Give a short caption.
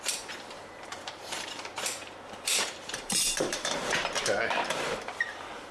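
Scissors cutting upholstery fabric from a roll: a run of irregular sharp snips, with the fabric rustling as it is handled.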